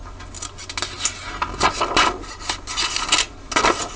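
Glossy magazine page being handled and turned by hand: a run of crisp paper crackles and rustles, with the sharpest snaps a little after two seconds in and again near the end.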